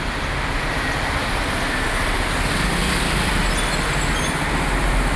Beitou - Street corner
Street corner, Sony PCM D50 + Soundman OKM II
Beitou District, Taipei City, Taiwan